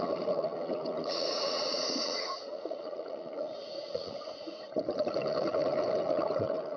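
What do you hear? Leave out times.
Scuba diver breathing through a regulator underwater.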